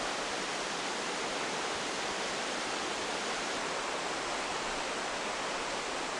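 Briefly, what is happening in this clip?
Steady rushing of a mountain river, a loud even wash of water noise.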